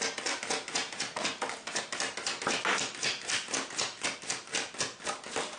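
A deck of tarot cards being shuffled in the hands: a fast, even run of light card slaps, about seven a second, trailing off near the end.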